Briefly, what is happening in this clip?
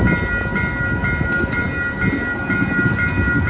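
A train's passenger cars rolling past close by, their wheels making a continuous low rumble on the rails that swells and eases.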